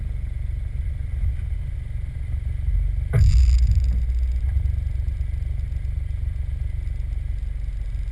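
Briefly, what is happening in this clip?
A 2009 MINI John Cooper Works' turbocharged 1.6-litre four-cylinder exhaust, heard from the rear bumper.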